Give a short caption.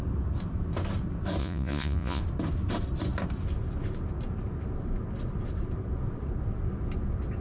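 A spoon clinking and scraping against a bowl while breakfast is eaten.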